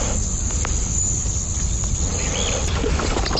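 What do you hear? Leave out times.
Wetland ambience.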